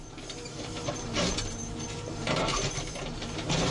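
Caterpillar 432F2 backhoe loader's four-cylinder diesel engine running steadily under hydraulic load, heard from inside the cab, as the backhoe bucket digs at soil and a large stone. Several louder scraping bursts come about one and a half seconds in, around two and a half seconds, and near the end.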